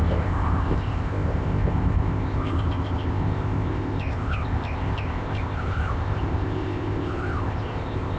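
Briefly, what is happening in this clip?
Open-country dawn ambience.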